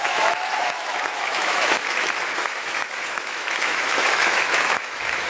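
Audience applauding: many people clapping at once, a dense steady patter of claps.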